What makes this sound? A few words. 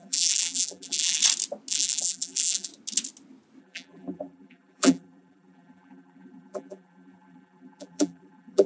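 magnetic balls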